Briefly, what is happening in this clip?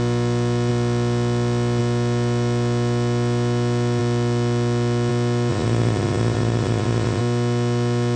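Steady electrical mains hum, low and buzzy with many overtones, at a level as loud as the surrounding speech.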